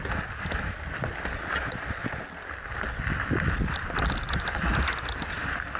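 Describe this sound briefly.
Mountain bike rattling and clattering over a rough, rocky trail.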